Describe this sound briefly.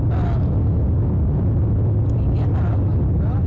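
Car cabin noise while driving: a loud, steady low rumble of the engine and road, with a few brief snatches of a voice over it.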